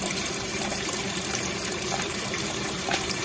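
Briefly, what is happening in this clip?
A GE Imagination 10 kg top-load washing machine filling for the rinse: a steady stream of water pours into the tub, flushing in the fabric softener.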